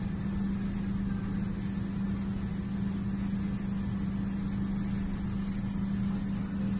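Steady deep machinery hum with one strong low drone that does not change, from a ship's engines heard in the galley.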